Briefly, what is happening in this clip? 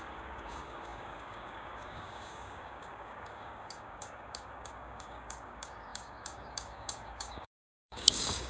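Outdoor background noise.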